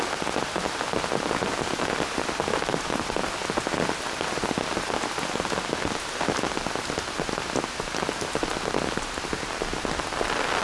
Maribor, city park - night, rain, ubrella, dogs, shouts, walking
Maribor, Slovenia, May 2015